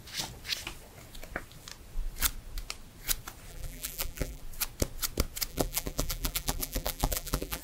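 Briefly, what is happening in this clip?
Fingers and nails tapping and handling a Google Pixel 6 smartphone.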